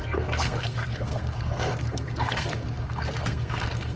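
Water splashing and sloshing as a child paddles through an above-ground pool, in short irregular splashes over a steady low hum.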